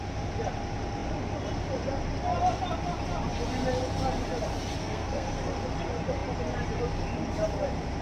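A steady low engine drone runs throughout, under scattered voices of people talking and calling out.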